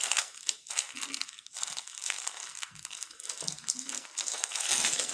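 Clear plastic wrap crinkling as gloved hands peel and pull it off a long cardboard box, with short breaks about a half and one and a half seconds in.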